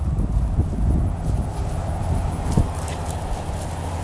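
Footsteps on a dirt path strewn with pine needles and leaves, with an occasional louder thump.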